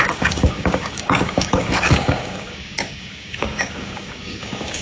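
Metal spoon stirring a thick spice paste in a ceramic bowl: soft, quick clinks and scrapes against the bowl that stop about halfway through, then only a couple of faint ticks.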